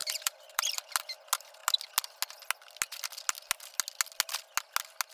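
Plastic water bottle being flipped and handled, giving a rapid, irregular run of sharp clicks and knocks, about ten a second, thin and without any low thud.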